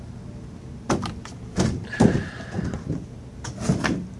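Large cardboard fireworks kit box being handled and stood upright: a few dull thumps and knocks, with a short scrape of cardboard in the middle, the loudest knock about two and a half seconds in.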